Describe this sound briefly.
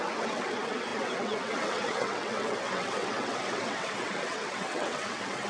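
Boats running through a choppy inlet: a steady rush of water, wash and wind.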